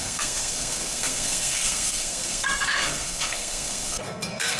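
Steak sizzling on a teppanyaki iron griddle, with metal spatulas knocking and scraping on the griddle as the seared pieces are lifted onto a plate. The sizzle thins out about four seconds in, while the spatula clicks go on.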